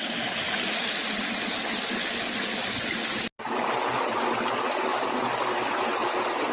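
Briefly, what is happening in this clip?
Steady rush of running water, as from a creek spilling over a low dam.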